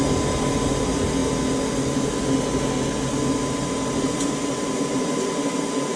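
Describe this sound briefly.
Goodman gas furnace running with its burners lit: a steady mechanical hum from the draft inducer motor and firing burners.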